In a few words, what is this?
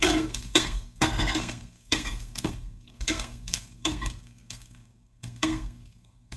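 stirring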